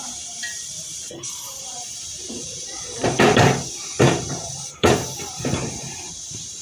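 Fenugreek seeds frying in hot oil in a steel pan, a faint steady sizzle: the seeds have browned. About halfway through come four or five sharp knocks and thumps, the first the loudest.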